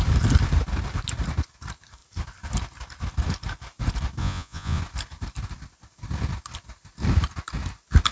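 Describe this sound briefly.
Close-miked chewing and crunching of crisp biscuit sticks, a quick irregular run of crunches.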